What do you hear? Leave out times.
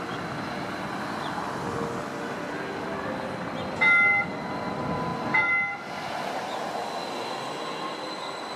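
A QLine Brookville Liberty streetcar approaches and passes among street traffic.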